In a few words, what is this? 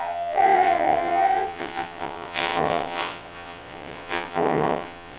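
baby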